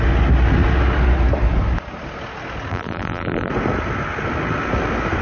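A moving car's running noise with wind buffeting the microphone. About two seconds in it drops suddenly to a quieter, steady rush.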